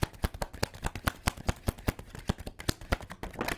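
A deck of fortune-telling cards being shuffled by hand: a rapid run of crisp card flicks, about ten a second. Near the end a card jumps out of the deck onto the table.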